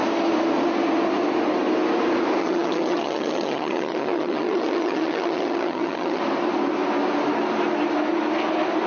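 Late model stock car engines running at racing speed, a loud steady drone as the cars circle the short oval.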